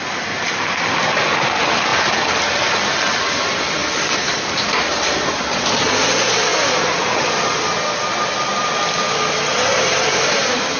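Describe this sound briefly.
A motor vehicle running as it passes.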